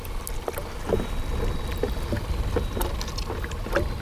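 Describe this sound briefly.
Small waves lapping and slapping against a plastic kayak's hull, with scattered light knocks and a steady low rumble underneath.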